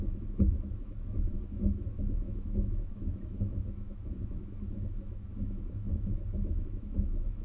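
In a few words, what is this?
wind noise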